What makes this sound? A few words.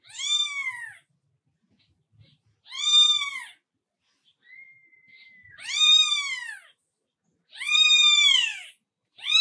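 kitten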